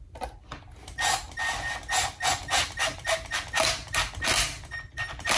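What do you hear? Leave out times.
Cordless driver running screws into the housing of a Secoh EL-80-15 diaphragm air pump.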